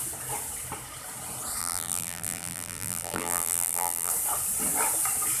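Spiced curry frying and sizzling in an aluminium karahi, a steady hiss, while a spoon stirs it with a few short scrapes against the pan.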